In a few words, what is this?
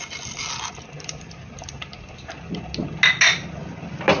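frying mustard seeds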